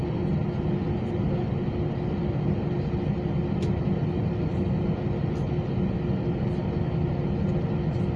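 Cabin noise inside an Airbus A320-232 standing on the ground with its IAE V2500 engines idling: a steady low rumble with a constant hum over it.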